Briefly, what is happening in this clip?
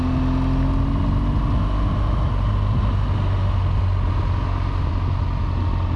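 BMW R1200GS Adventure motorcycle's boxer-twin engine running at a steady cruise, with wind rushing over the microphone.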